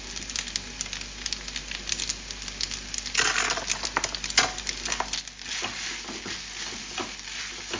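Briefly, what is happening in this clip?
Spaghetti, sliced sausage and vegetables sizzling in a hot frying pan as they are stirred and tossed.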